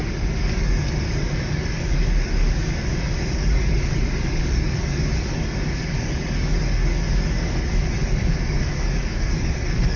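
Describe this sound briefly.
Steady engine and road noise inside a car's cabin as it drives along a snow-covered road: a loud, constant low rumble with a hiss over it.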